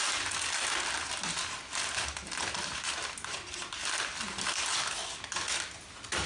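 A paper-and-plastic wrapper being crinkled and torn open by hand in a run of irregular rustles, followed by a single thump about six seconds in.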